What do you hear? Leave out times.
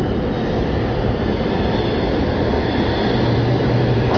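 R142 subway train pulling into the station and slowing to a stop: a steady rumble of wheels on rail that swells as the cars come alongside.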